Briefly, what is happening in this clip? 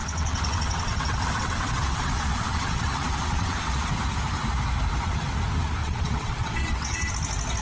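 Several vintage Zetor tractors' diesel engines running as the tractors drive slowly past one after another, with a steady, even beat of the firing.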